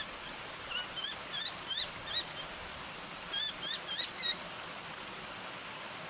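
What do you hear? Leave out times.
Steady rush of a small rocky garden cascade.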